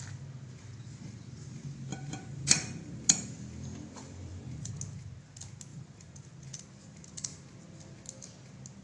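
Egg tapped sharply twice against the rim of a ceramic plate to crack its shell, followed by light, scattered clicks of the shell being broken apart by hand. A steady low hum runs underneath.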